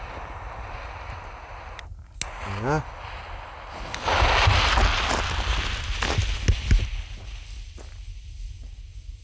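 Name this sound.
firecracker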